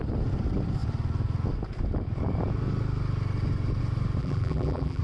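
Royal Enfield Electra motorcycle's single-cylinder engine running with a steady, low, pulsing thump.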